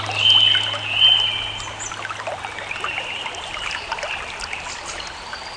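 Recorded stream trickling and flowing steadily, with short, high whistled notes over it. The two loudest notes come about half a second and a second in, and a fainter, longer one about two and a half seconds in.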